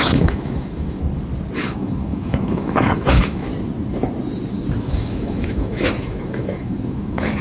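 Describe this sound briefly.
A dog moving about and searching on a loose arena surface, faint scuffs and rustles.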